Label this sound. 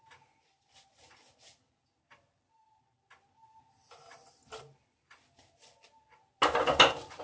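water tap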